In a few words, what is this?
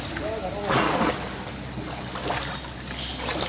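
swimming splashes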